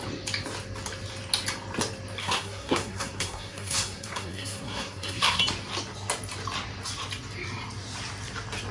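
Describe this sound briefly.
Eating sounds: wet chewing and lip-smacking, with irregular short clicks, over a low steady hum.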